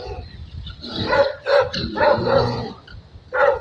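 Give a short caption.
A hunting dog baying at a stuffed bear decoy on a cart.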